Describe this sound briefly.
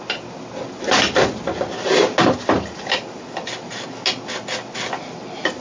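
Irregular clicks and knocks of metal parts being handled, in short clusters with quiet gaps: a piston ring compressor worked on the cylinder of a Briggs & Stratton vertical-shaft engine block as the piston is fitted into the bore.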